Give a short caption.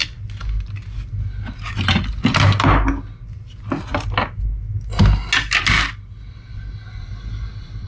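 Plastic laptop parts being handled and pried apart on a workbench: a string of clicks, rattles and scrapes with several louder knocks.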